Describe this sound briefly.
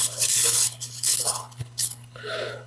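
Freshly sharpened Buck 119 knife edge shaving arm hair.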